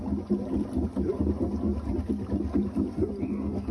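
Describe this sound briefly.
Rubber toilet plunger worked in fast, short strokes in a clogged toilet bowl, water sloshing and gurgling with each push.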